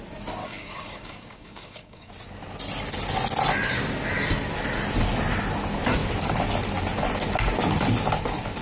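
Wire whisk beating flour and milk into a thick batter in a plastic bowl: irregular wet scraping and clicking of the whisk against the bowl, starting about two and a half seconds in, with one louder knock a little past halfway.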